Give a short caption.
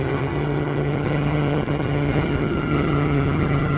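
Holden Torana V8 race car engine heard from inside the cabin. It drops in pitch under braking.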